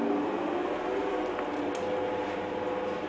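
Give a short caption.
Hütter freight elevator from 1951 travelling in its shaft: the drive running with a steady hum of several tones, with a few sharp clicks along the way.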